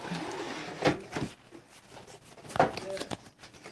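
Pokémon trading cards handled and flipped through by hand: faint light ticks and rustles of card stock, with a couple of brief low voices.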